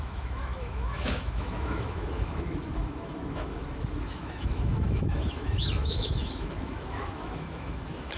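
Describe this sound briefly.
Small birds chirping in short, scattered bursts over a low rumble on the phone's microphone, with two sharp clicks.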